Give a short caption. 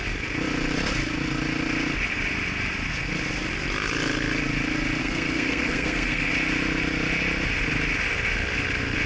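Dirt bike engine running along a trail, heard from the rider's helmet.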